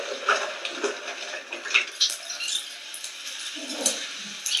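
Irregular crackling and clicking, with a couple of brief low rumbles, from a lava flow slowly pushing over a burning building and its metal-sheet debris. The sound is thin, with no deep bass.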